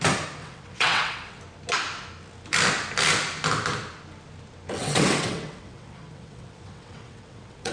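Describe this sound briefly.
1911 Underwood No. 5 manual typewriter. First come several separate knocks as paper is wound into the platen.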